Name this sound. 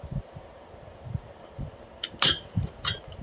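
drinking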